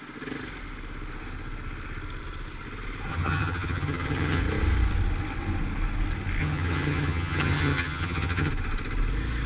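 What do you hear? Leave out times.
KTM trail motorcycle being ridden along a rough, muddy green lane, its engine running under way.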